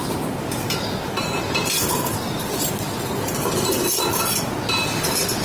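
A few light clinks of metal utensils or cookware, short sharp taps a second or two apart with a brief ring.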